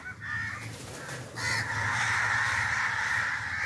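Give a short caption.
A flock of crows cawing.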